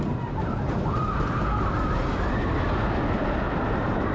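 Wooden scenic railway coaster train running on its wooden track into a tunnel: a heavy, steady rumble of the wheels, a little louder about half a second in. A long, wavering high-pitched wail rises over the rumble about a second in and carries on.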